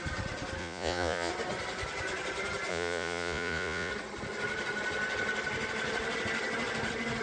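A motor running steadily at an even pitch, with a short sudden noise a little over half a second in.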